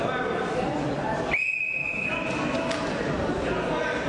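A wrestling referee's whistle blown once, a single steady high-pitched blast lasting over a second, starting about one and a half seconds in, over the chatter of a crowd.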